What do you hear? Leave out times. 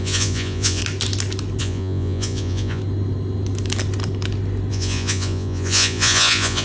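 Metallised chocolate-bar wrapper crinkling and crackling in irregular bursts as it is torn open and peeled back by hand.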